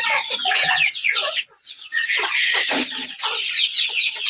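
A flock of young chickens peeping and clucking, many short calls overlapping, with a brief lull about two seconds in.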